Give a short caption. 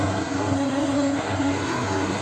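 Diesel engine of a Hyundai crawler excavator running steadily under load as it digs and loads a dump truck, with a steady hum over a fast low throb.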